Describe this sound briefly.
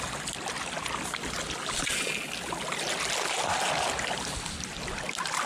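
Small waves lapping and trickling against a rocky shoreline in the wind.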